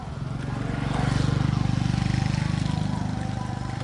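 A small motorcycle engine passing close by: a low, pulsing drone that grows over the first second, is loudest through the middle, and eases off toward the end.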